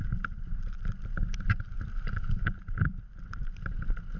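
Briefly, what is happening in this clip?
A drift trike rolling and sliding over snow: a steady low rumble and rush from the wheels and wind, with frequent short knocks and rattles from bumps.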